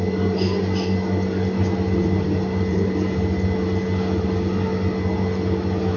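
Steady low electrical hum made of a few constant tones, with a couple of faint soft ticks about half a second in.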